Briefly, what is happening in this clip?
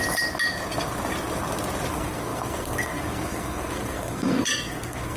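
Beaten eggs frying in hot oil in a skillet, a steady sizzle that gradually fades as the egg sets.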